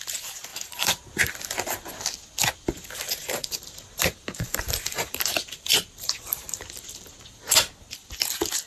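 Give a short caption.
Glossy slime being worked by hand, squished and stretched, giving irregular sticky pops and clicks with softer crackling in between.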